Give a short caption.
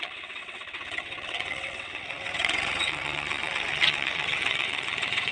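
Swaraj 742 XT tractor's three-cylinder diesel engine running steadily under load while pulling a cultivator.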